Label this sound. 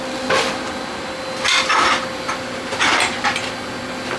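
room hum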